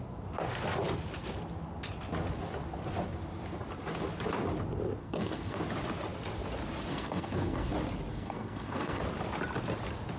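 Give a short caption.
Rummaging through trash in a metal dumpster: plastic bags crinkling and rustling as a long pole pokes among them, with several sharp knocks.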